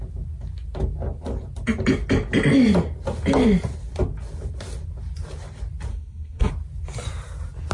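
A fabric cat bed being handled and settled onto a window sill: rustling and small knocks throughout, with a few short wordless vocal sounds from the person about two and a half seconds in.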